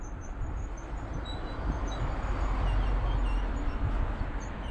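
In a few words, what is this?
wind noise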